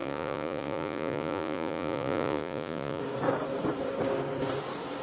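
Woodworking machine running steadily as wooden brush-handle blanks are fed into it, with a short clatter about three seconds in.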